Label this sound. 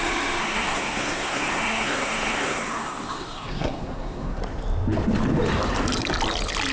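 pouring sauce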